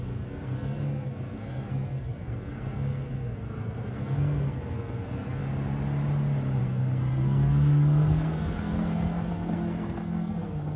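Mercedes-Benz E-Class saloon's engine running under throttle as the car struggles for grip on packed snow, its rear wheel spinning and throwing snow. The engine note wavers and grows louder to a peak about seven and a half seconds in.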